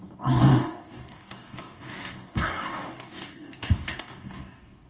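A man's pained vocal reactions to the burn of a very hot chili-coated nut: a loud grunt about half a second in, then hissing, sniffling breaths through the mouth and nose with a few small clicks, dying away near the end.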